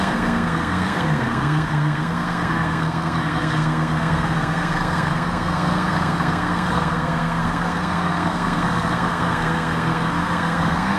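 Blade 350 QX quadcopter's brushless motors and propellers running in flight, heard from its onboard camera. It is a steady hum that wavers up and down near the start and again near the end, over a rushing of strong wind and prop wash.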